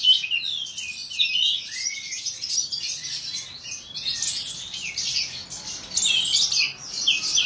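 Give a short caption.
A caged songbird singing nonstop in a fast, busy stream of high chirps and twittering notes, with short gliding whistles mixed in.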